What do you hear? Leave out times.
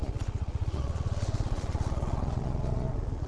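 Bajaj Dominar 400's single-cylinder engine running steadily as the motorcycle is ridden over a rough off-road track, with a few brief knocks.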